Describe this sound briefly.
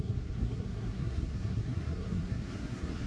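Surf breaking on a sandy shore.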